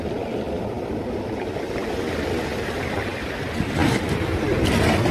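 Small waves washing up and drawing back over a pebble beach: a steady wash, with louder hissing surges about three and a half and four and a half seconds in.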